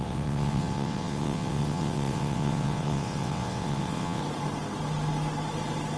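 Steady hum of an idling engine, over the hiss of cireng (fried tapioca dough) sizzling in a wok of hot oil.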